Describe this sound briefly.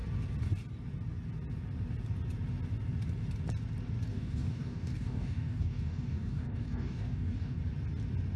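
Cabin of an MD-88 rolling on the ground: a loud, steady low rumble of the wheels and its two tail-mounted Pratt & Whitney JT8D turbofans.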